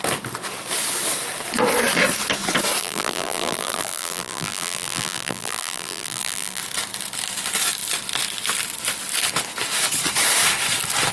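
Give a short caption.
Scissors cutting through corrugated cardboard in a run of irregular crackling snips.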